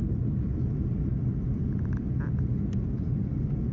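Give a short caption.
Steady low rumble inside an Airbus A330-200 cabin over the wing: engine and airflow noise during the final approach and landing roll.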